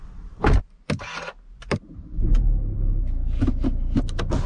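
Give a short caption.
Car on the move.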